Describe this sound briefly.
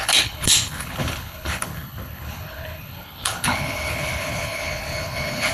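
Scattered sharp clicks from hands working the motorcycle's handlebar switchgear and ignition key.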